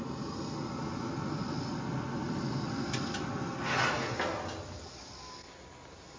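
Open pellet grill with its fan running, a steady whir with a low hum, and a brief clatter about four seconds in as a slab of ribs is set on the steel grate. The whir drops away after about five seconds, and a sharp click comes near the end.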